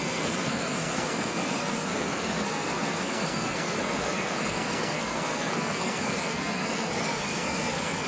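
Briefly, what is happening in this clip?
Steady rush of a small waterfall cascading over rocks.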